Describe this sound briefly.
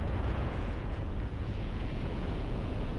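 Loud, steady rush of wind and propeller-plane engine noise inside the cabin of a small skydiving aircraft in flight, with wind buffeting the microphone.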